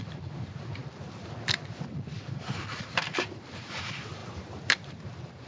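Fresh brown mushrooms being snapped and torn apart by hand, a short crisp snap every second or so, about five in all, over a low steady background hum.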